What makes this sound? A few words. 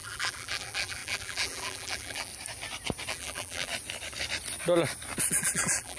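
dog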